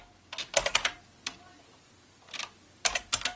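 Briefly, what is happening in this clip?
Keystrokes on a computer keyboard as a Windows product key is typed in, in five short runs of rapid clicks with pauses between them.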